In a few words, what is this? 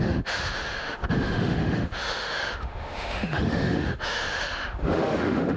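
breathing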